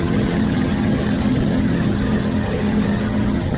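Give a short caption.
ATV engine running while riding a rough dirt trail, its pitch rising and falling again and again with the throttle.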